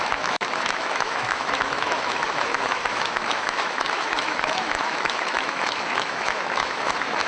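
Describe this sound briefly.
Audience applauding: a large crowd's dense, steady clapping.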